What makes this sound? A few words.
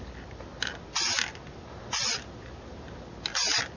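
spray paint can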